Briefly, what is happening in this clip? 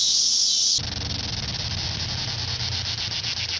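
Cicadas singing in the trees in a loud, steady, high-pitched drone.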